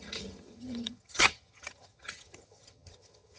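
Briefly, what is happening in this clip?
Dry bamboo leaves and sticks crunching and crackling.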